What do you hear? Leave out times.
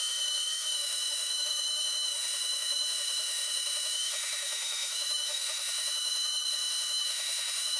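Portable metal-cutting bandsaw running steadily as its blade cuts through round steel bar. The sound is played back sped up, so it comes across as a steady high whine.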